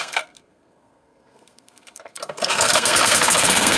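Small single-cylinder air-cooled engine running briefly and stopping, then near silence for about two seconds, then the engine starting up again about two and a half seconds in and settling into a loud, steady, fast run.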